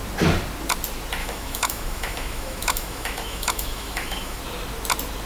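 Computer mouse buttons clicking: sharp single and double clicks about once a second as edges are picked with left and middle clicks. A soft, dull bump comes under half a second in.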